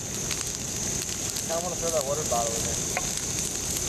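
A burning couch bonfire: a steady rush of flames with scattered sharp crackling pops. A faint voice is heard briefly about halfway through.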